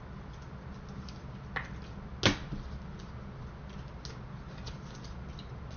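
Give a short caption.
Trading cards being handled on a table: scattered light clicks and taps.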